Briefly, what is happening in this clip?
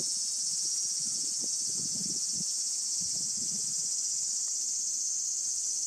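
Loud, steady chorus of insects, a dense high-pitched buzzing drone that does not let up, with faint low rumbles here and there underneath.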